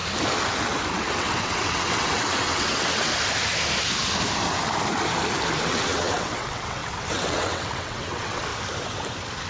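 Small waves washing up onto the shore: a steady rush of surf that swells and eases.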